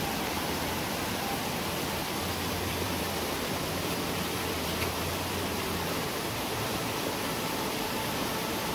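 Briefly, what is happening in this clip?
Muddy floodwater of a swollen mountain stream rushing over rocks and gravel: a steady, unbroken rushing. The stream is in spate after heavy monsoon rain.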